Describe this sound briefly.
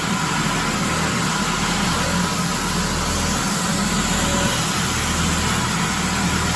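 Advance SC750 walk-behind floor scrubber running as it cleans the floor: a steady machine drone with a constant whine over a low hum.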